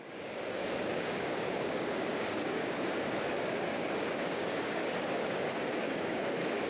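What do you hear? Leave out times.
Mountain stream running high, rushing over rocks and small cascades in a steady, even wash of water.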